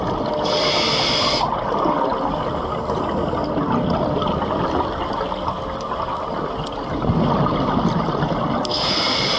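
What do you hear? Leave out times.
A scuba diver breathing through a regulator underwater.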